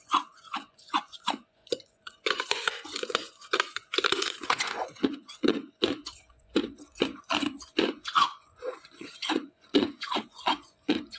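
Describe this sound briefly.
Teeth biting and chewing through a hard slab of clear ice.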